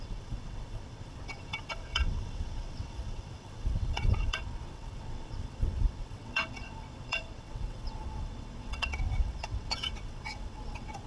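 Metal spoon clinking against a glass bowl and a metal serving platter while marinade is spooned over smashed potatoes: about a dozen light, ringing clinks at irregular intervals, the loudest two near the middle.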